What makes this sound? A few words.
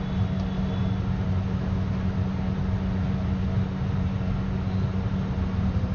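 machine hum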